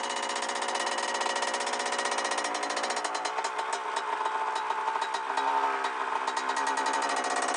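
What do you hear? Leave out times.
Dirt bike engine running while ridden.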